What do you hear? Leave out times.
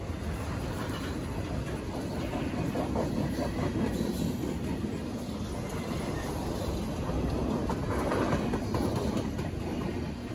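Freight train of empty double-stack intermodal well cars rolling past, steel wheels running on the rails in a continuous rumble with clattering over the joints.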